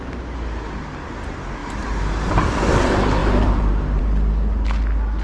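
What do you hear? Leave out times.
A car drives past close by. Its engine hum builds.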